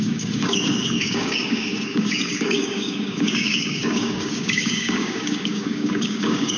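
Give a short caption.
Indoor arena ambience between tennis points: a steady crowd murmur with short high squeaks, typical of tennis shoes on the hard court.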